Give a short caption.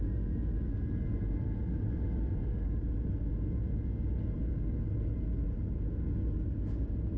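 Boeing 737-800 heard from inside the cabin: a loud, steady low rumble of the aircraft moving on the ground.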